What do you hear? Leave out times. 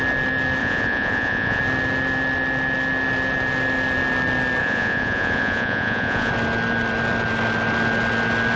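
The electric motor and propeller of an HK Sky Eye RC plane whining steadily in cruise, with wind rushing past the onboard camera.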